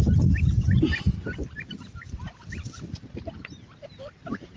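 Grey francolins calling with short, high, rising chirps, several a second. A louder low-pitched rumble fills the first second or so.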